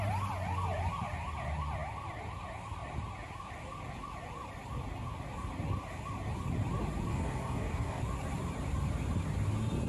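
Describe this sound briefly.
Ambulance siren in rapid yelp mode.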